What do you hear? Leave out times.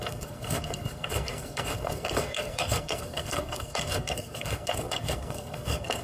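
Hex-head screws being driven by hand through a sheet-metal stove anti-tip bracket into the wall: many quick, irregular metallic clicks and scrapes from the hand tool and bracket.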